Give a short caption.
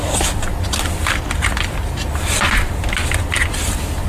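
Crinkling clear plastic packaging and scattered sharp clicks and taps from a clear plastic compartment palette box being handled.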